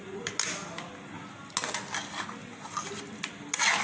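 Metal ladle scraping and clinking against metal pots while wet chicken masala is scooped out onto the rice: a few sharp clicks near the start, then scraping about one and a half seconds in and again about three and a half seconds in.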